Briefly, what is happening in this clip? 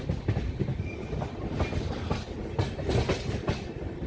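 Express passenger train running, heard close from an open coach doorway: a steady rumble with wheels clattering over rail joints.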